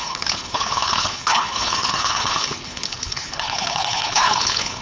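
Airsoft rifle fire: a couple of single pops, then a rapid full-auto burst of about ten shots lasting under a second, about three and a half seconds in.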